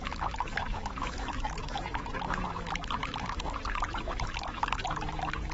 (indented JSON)
{
  "title": "chōzubachi, Ryoanji, Kyoto - bamboo tube, flux",
  "date": "2014-11-06 13:46:00",
  "latitude": "35.03",
  "longitude": "135.72",
  "altitude": "98",
  "timezone": "Asia/Tokyo"
}